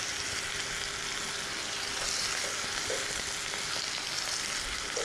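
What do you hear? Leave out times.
Grated bottle gourd sizzling steadily as it fries in hot ghee in a clay pot, stirred with a wooden spatula.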